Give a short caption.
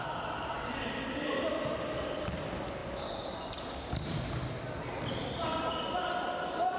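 Live futsal play in a large, echoing sports hall. The ball thuds as it is kicked and bounces on the wooden floor, shoes squeak briefly on the court, and players call out indistinctly throughout.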